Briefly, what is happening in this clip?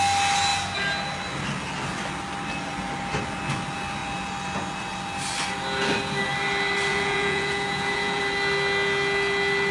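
CNC engraving machine spindle milling a metal workpiece: a steady high spindle whine with the harsh scratchy noise of the cutter.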